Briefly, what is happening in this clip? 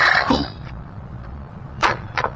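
Scattered sharp metallic clinks and knocks of tools and parts being handled.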